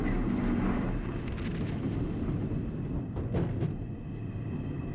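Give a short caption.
Wooden roller coaster train climbing a chain lift hill: a steady clanking rattle of the lift chain and anti-rollback clicking.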